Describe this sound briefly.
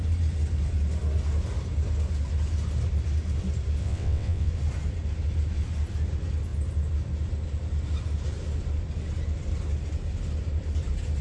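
Freight cars of a passing freight train rolling by on the rails.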